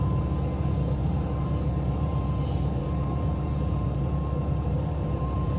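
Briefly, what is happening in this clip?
Diesel engine of a Case IH four-wheel-drive tractor pulling an air drill, a steady low drone with a thin high whine held over it.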